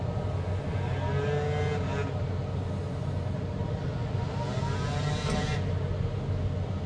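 A steady low hum of the hall's background, with brief faint gliding tones twice in the middle and one sharp click near the end.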